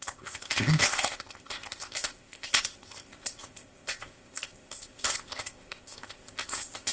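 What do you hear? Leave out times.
Crinkling and tearing of a baseball card pack's wrapper, with cards handled and shuffled in the hands: a dense run of short, sharp crackles and clicks.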